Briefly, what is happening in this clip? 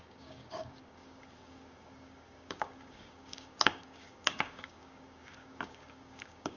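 A metal spoon stirs chopped strawberries in a stainless steel bowl, clinking and scraping against the bowl in sharp, irregular clicks.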